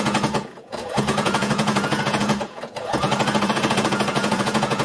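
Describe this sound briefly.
A 12-needle embellishing (needle-felting) machine running, its unthreaded needles punching rapidly through net and fabric scraps in a fast, even clatter over a steady motor hum.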